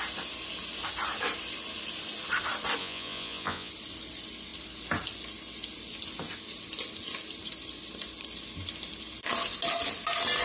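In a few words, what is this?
frying bacon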